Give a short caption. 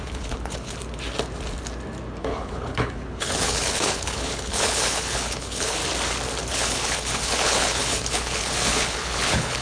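Thin plastic mailer bag crinkling and rustling as it is handled and cut open with scissors.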